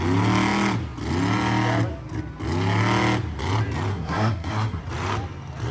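Monster truck engine revved up and down over and over as the truck drives across the dirt, its pitch rising and falling about once a second.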